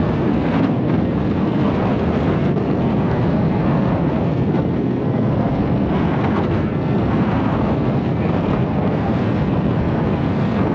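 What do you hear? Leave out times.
Steady wind buffeting the microphone on the deck of a moving river cruise ship, a loud rush heavy in the low end, with the low rumble of the ship and the choppy water beneath it.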